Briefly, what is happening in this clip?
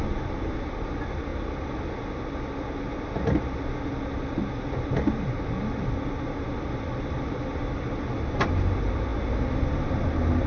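Interior cab sound of a Scania S520 truck on the move: the V8 diesel engine and road noise run steadily, swelling and easing a few times as the truck slows for and turns at a roundabout.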